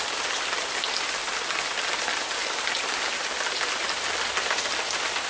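Steady rain falling on leaves: an even hiss with scattered sharper drop ticks.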